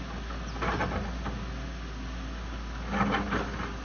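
A Doosan DX140W wheeled excavator's diesel engine runs with a steady low drone while the bucket digs into soil and rock on the road cut. Two short bursts of scraping and crunching come about a second in and again around three seconds in.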